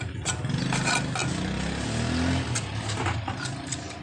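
Steel hand trowel scraping and clinking against wet cement and the concrete slab beneath as cement is spread, a handful of short scrapes. An engine runs steadily in the background.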